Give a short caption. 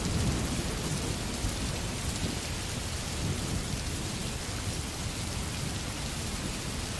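Steady rain falling.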